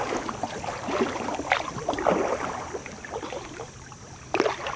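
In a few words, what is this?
kayak paddle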